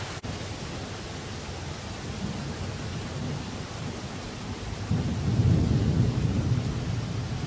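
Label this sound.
thunder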